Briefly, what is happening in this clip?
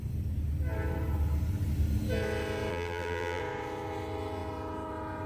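Norfolk Southern diesel locomotive's air horn sounding a steady chord as the lead unit passes, blowing for the grade crossing.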